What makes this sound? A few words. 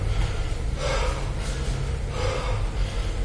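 breathing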